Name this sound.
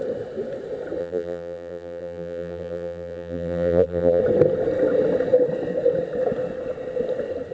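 scuba bubbles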